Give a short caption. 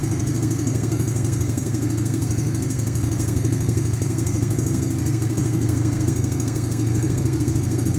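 A Wels 125 children's ATV's single-cylinder four-stroke engine, just started, idles steadily to circulate its fresh oil after an oil change.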